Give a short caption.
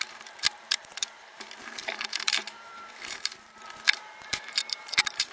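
Irregular small clicks and taps of stiff copper wires, a metal-strapped duplex outlet and a screwdriver being handled on a plywood bench while a side-wire outlet is wired.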